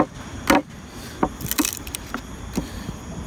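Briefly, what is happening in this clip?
Mallet striking a chisel, chopping waste out of a dovetail socket in a mahogany block.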